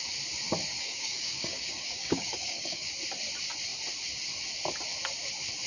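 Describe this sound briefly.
A smartphone being handled and repositioned: a few faint, short knocks and rubs scattered through a steady high hiss.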